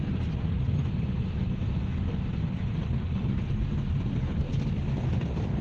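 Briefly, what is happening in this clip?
Steady rumble of a car driving along, engine and road noise heard from inside the cabin.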